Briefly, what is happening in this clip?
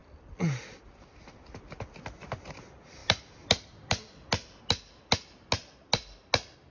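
Rock hammer striking a bedrock-breaking chisel driven into cracks in creek bedrock.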